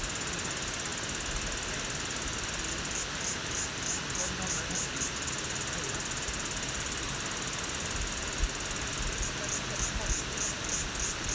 Soundscapes > Nature
Tat Kuang Si Waterfall, Laos (March 24, 2019)
Recording of the Tat Kuang Si Waterfall in Laos. Features the sound of rushing water surrounded by jungle ambiance.
waterfall, Si, Tat, jungle, Kuang, ambient, water, nature, flow, natural, Laos, tropical